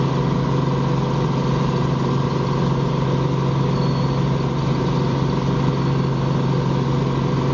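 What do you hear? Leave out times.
Robinson helicopter's engine and rotors heard inside the cabin in steady forward flight: a loud, unbroken drone over a constant low hum.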